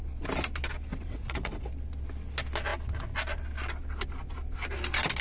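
Fingers handling the plastic mode-dial mechanism and control cable of a car AC control panel: scattered small plastic clicks and rubbing, busiest near the end, over a steady low hum.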